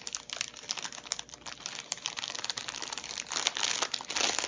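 Clear plastic packaging of diamond painting drills crinkling and crackling as it is handled, with many small irregular clicks; it grows louder about three and a half seconds in.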